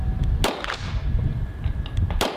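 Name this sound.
pistol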